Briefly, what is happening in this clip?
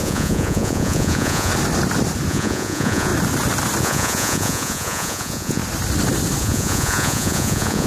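Steady wind rush on the microphone of a camera carried by a skier going downhill, mixed with the hiss of skis running over snow.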